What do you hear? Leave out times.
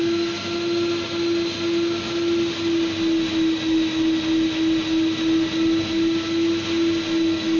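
Commercial wet-dry vacuum motor running steadily, a continuous hum and whine over a rushing hiss, as its hose tool is worked across office carpet to suck it out during carpet cleaning.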